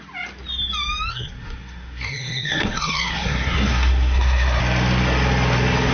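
Doors squeaking open, with several short squeaks and then one long squeak falling steadily in pitch, and a sharp click about two and a half seconds in. From about three and a half seconds in, a compact tractor's engine runs steadily and grows louder.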